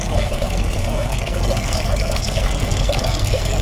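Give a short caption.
Water pouring steadily from the PVC outlet pipes of a pond filter and splashing into a small koi pond.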